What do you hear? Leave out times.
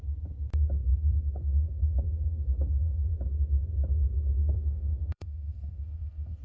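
Coffee grinder grinding beans.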